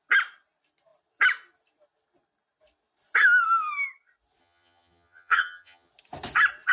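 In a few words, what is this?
dog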